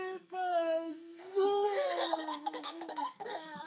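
A baby laughing in a high-pitched voice, drawn-out vocal sounds in the first half breaking into quick bursts of giggling laughter from about halfway through.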